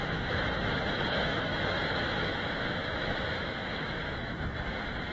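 Wind buffeting the microphone on an exposed ridge with a low, uneven rumble, over a steady high-pitched hiss that holds throughout.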